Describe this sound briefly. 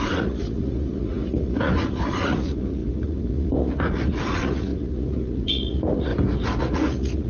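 Kitchen knife slicing through a log of raw yeast dough on a cutting board: faint scraping and about ten scattered soft knocks of the blade on the board.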